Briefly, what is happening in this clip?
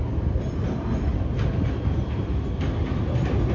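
PATH PA5 rapid-transit train running on the rails, a steady rumble with wheels clattering over rail joints and squealing on the rails.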